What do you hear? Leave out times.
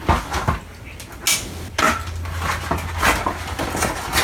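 A USPS Priority Mail envelope being cut and torn open by hand.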